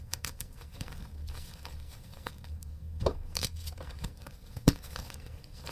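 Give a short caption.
Chunks of gym chalk being crushed and crumbled, with irregular sharp crunches and crackles and softer crumbling between them.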